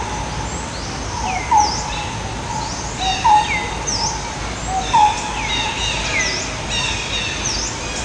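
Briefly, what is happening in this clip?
Forest ambience of bird calls.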